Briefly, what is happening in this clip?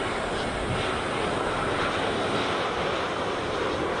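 Boeing 787-9 airliner's jet engines making a steady, loud rush of noise on approach to land.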